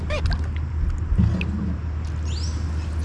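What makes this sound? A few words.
animal call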